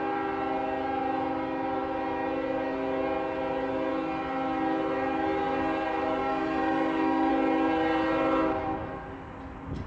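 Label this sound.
train horn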